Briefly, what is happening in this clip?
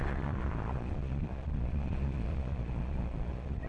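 Wind buffeting an action camera's microphone during a tandem paraglider flight: a loud, gusting rush with no pitch.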